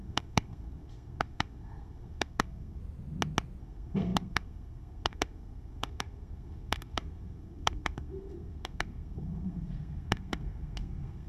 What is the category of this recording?
Sound effects > Objects / House appliances